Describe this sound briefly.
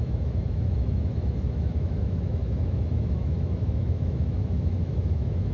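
Steady low rumble of a jet airliner's cabin in flight, the engines and rushing airflow heard from a window seat.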